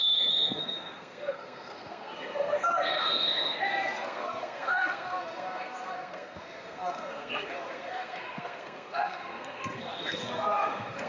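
Wrestling shoes squeaking on the mat in short, sharp bursts as two wrestlers grapple, with voices calling out in between.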